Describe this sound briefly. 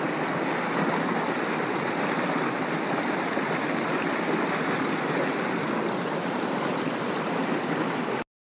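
Small stream of water rushing and splashing as it cascades over rocks in a steady, even flow.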